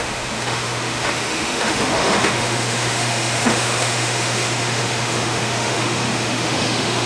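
Steady room noise: an even hiss with a low hum under it, and a few light ticks, one sharper about three and a half seconds in.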